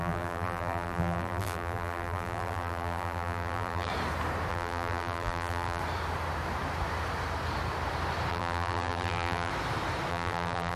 Limerick City, Co. Limerick, Ireland - walking south towards the wetlands
road traffic noise from Condell Road, propeller aircraft overhead, birds
18 July 2014, 14:26